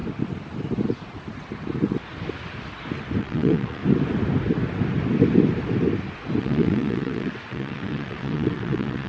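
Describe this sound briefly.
Wind buffeting the camera microphone in uneven gusts.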